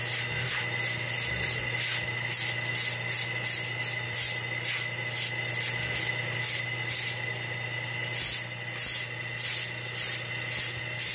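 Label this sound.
broom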